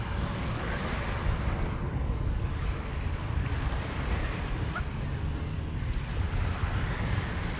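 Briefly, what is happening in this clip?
Wind buffeting the microphone over Lake Michigan waves washing onto the beach.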